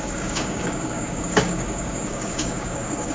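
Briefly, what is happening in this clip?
Steady room hiss with a faint high whine, broken by a few small clicks and knocks.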